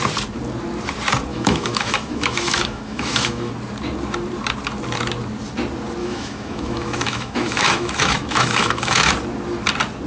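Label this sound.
computer keyboard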